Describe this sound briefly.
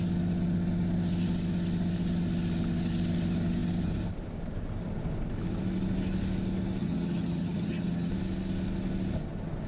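Straight-piped 6.7L Cummins turbo-diesel inline-six of a 2010 Ram 3500, with a 5-inch side-exit exhaust and no DPF, heard from inside the cab while towing.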